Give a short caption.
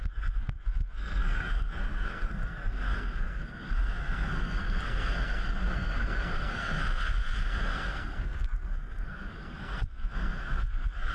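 Wind buffeting a helmet-mounted GoPro's microphone and skis scraping over hard-packed snow at speed on a ski cross run, a loud steady rush with a deep rumble.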